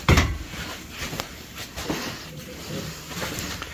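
A loud thump just after the start, then scattered soft knocks and rustles: someone walking across a carpeted room and through a doorway with a handheld phone camera, which picks up handling noise.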